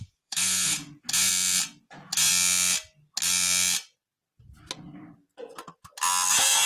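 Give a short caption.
A homemade pencil-box security alarm's buzzer sounding in seven short loud bursts, each switched on and off by hand at its trigger switch.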